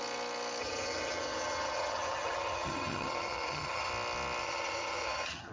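Pasquini Livietta T2 espresso machine's vibratory pump buzzing steadily as water runs through the group head to preheat the machine. It cuts off about five and a half seconds in.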